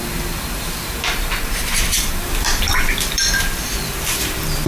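Paintbrush tapping and clinking against a watercolour palette while picking up and mixing paint: a few light clicks at first, then louder, quicker clinks in the last second or so.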